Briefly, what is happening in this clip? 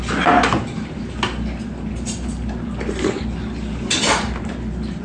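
Metal tableware clinking.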